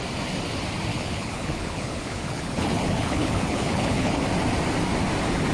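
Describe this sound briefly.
Rushing water of a stream pouring over rocks and a waterfall.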